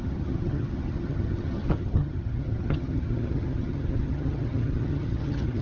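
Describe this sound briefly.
A steady low rumble throughout.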